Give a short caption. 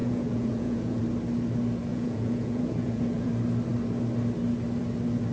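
Steady room hum from a running machine: a constant low tone over an even hiss that does not change.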